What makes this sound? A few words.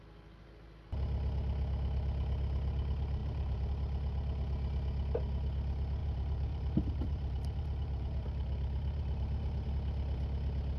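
tractor engine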